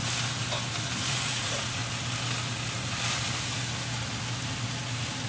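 Water spinach stir-frying in a wok with oil, ginger, garlic and chili: a steady sizzle over a steady low hum.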